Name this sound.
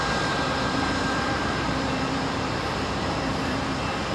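diesel locomotive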